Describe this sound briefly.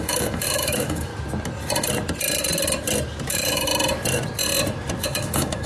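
Fingers rubbing and pushing on the painted metal moon-phase dial of a grandfather clock.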